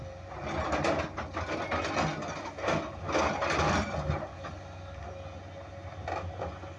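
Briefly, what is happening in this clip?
Tracked hydraulic excavator working in rock: its engine runs with a steady hum under repeated, irregular bursts of clattering and scraping as the bucket moves and breaks up boulders.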